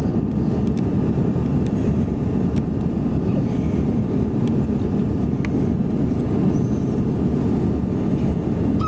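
Steady cabin noise inside an Airbus A330-200 on final approach: the low, even rush of airflow and engines, with a faint steady whine above it.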